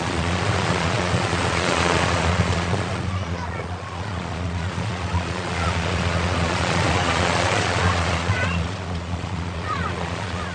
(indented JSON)
{
  "title": "Neringos sav., Lithuania - The beach",
  "date": "2016-07-25 17:36:00",
  "description": "Recordist: Saso Puckovski\nDescription: Sunny day at the beach. Waves, children playing, wind. Recorded with ZOOM H2N Handy Recorder.",
  "latitude": "55.31",
  "longitude": "20.98",
  "altitude": "7",
  "timezone": "Europe/Vilnius"
}